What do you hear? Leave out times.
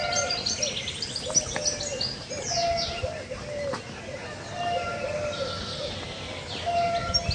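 Birdsong from several birds.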